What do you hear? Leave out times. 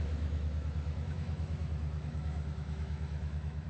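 Metrolink diesel locomotive running as the train passes and pulls away: a steady low rumble with a fast, even pulsing beat.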